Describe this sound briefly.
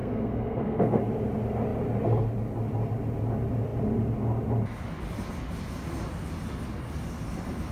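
Electric commuter train running along the track, heard from inside the front car.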